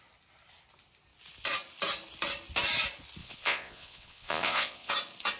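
Metal spatula scraping and turning sliced red onions on a hot Traeger Flatrock flat-top griddle, with about eight quick scrapes over a steady sizzle as the onions fry in rendered bacon grease. The scraping starts about one and a half seconds in, after a quiet stretch.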